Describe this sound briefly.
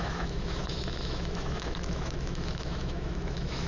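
Hands crushing reformed gym chalk blocks in a tub of loose chalk powder: steady crumbly crunching and crackling, with sharp snaps as pieces break.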